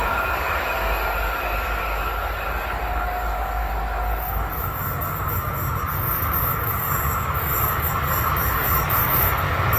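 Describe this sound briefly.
A Stadler FLIRT electric train runs away into the distance, its whine fading.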